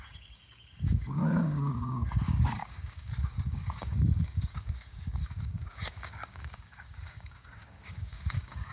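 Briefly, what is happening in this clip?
Italian greyhounds and a black-and-white long-haired dog play-fighting on gravel: paws scuffling on the stones.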